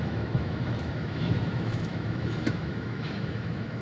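Steady low rumble of a moving vehicle, with a few faint ticks.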